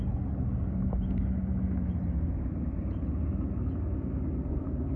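Motorboat engine running at a steady drone, over a low rumble of wind on the microphone.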